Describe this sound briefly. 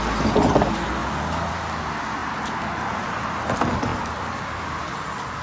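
Road traffic going by on the street.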